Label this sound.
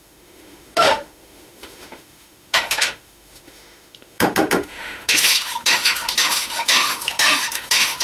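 spoon stirring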